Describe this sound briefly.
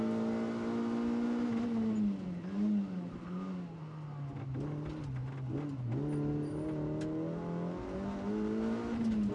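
Rally car engine heard from inside the cabin, its revs climbing and dropping repeatedly as it accelerates, changes gear and slows for corners.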